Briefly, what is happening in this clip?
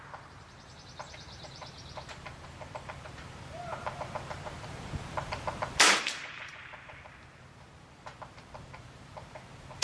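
Three shots from a Glenfield Model 60 semi-automatic .22 Long Rifle rifle.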